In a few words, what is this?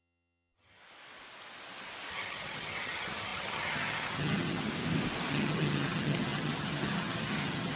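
thunderstorm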